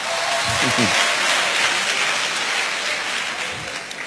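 A congregation applauding. The clapping swells about a second in and fades away toward the end, with a few voices heard among it.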